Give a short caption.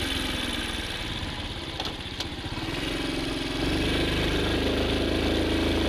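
Honda Super Cub C50's 49 cc four-stroke single-cylinder engine running under way.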